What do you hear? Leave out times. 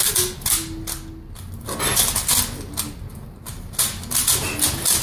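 Plastic speed cube, a Valk Power 3x3, being turned by hand: fast runs of clicking layer turns broken by short pauses.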